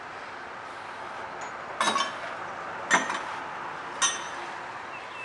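Three ringing metal clanks about a second apart, like hammer blows on steel, coming from a neighbouring ironworks. A steady hiss runs underneath.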